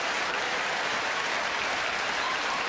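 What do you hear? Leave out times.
Large theatre audience laughing and applauding, a steady dense wall of clapping and laughter.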